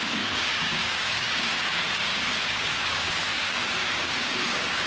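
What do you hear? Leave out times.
Model train running on the layout: a model Re 460 locomotive and its coaches rolling along the track, a steady whirring hiss of wheels and motor.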